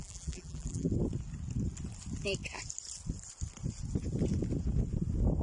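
Rumbling, rubbing noise of a handheld phone's microphone being moved about, with light rustling as a gloved hand picks through low bog shrubs.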